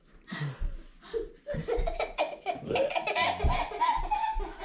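A man laughing.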